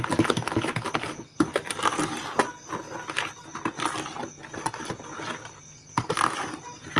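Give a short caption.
Metal spoon stirring a thick chocolate batter in a plastic bucket: rapid, irregular clicks and scrapes of the spoon against the bucket's sides and bottom. The flour, cocoa and sugar are being mixed until they dissolve.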